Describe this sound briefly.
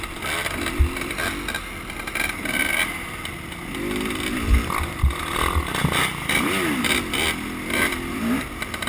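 Dirt bike engine running and revving up and down as the bike is ridden over rough ground, heard from a camera mounted on the bike.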